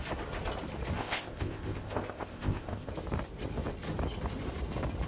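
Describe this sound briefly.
SR S15 class 4-6-0 steam locomotive No. 825 under way, heard from the footplate: a steady, loud rumble and rattle of the running engine and its wheels on the rails, with frequent small knocks and clatters.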